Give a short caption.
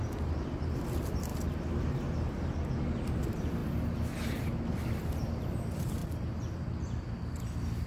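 A steady low droning hum like a distant engine, with faint rustles and a few light clicks of hands and a small knife working in dry leaf litter.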